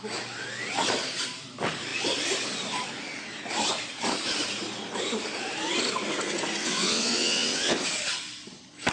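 Radio-controlled monster trucks driving hard on a concrete floor: motors whining up and down in pitch with the throttle, tires squealing, and several sharp knocks from landings and bumps, the sharpest about eight and a half seconds in.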